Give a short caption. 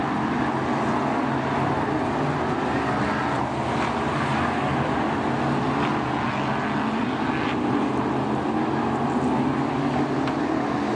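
A pack of BriSCA F1 stock cars racing on a tarmac oval. Their V8 engines run together in one loud, continuous din, with no single car standing out.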